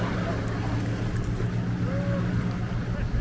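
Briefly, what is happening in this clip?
Steady low rumble of wind on the microphone, with faint distant voices.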